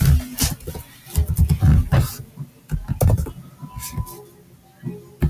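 Computer keyboard being typed in short irregular bursts of keystrokes, then a single mouse click near the end.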